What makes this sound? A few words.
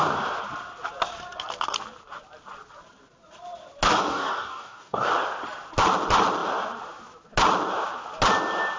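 pistol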